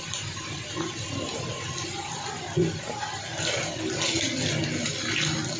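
Silicone spatula stirring stir-fried noodles in a nonstick wok: faint, with a soft thump about two and a half seconds in, then scraping and quick soft clicks against the pan from about three and a half seconds in.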